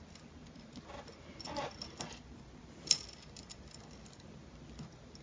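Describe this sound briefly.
Wire being wrapped by hand around the pegs of a perforated metal jig plate: scattered small metallic clicks and jingles, a few sharper than the rest, over a faint steady low hum.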